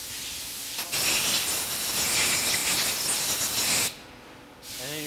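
Aerosol brake cleaner spraying onto disassembled AOD transmission governor parts to clean them. It hisses steadily, much louder for about three seconds from just over half a second in, then stops, with a shorter spray near the end.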